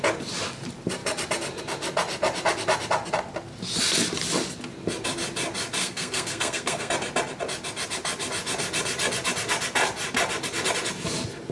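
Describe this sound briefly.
A drawing tool colouring in on paper.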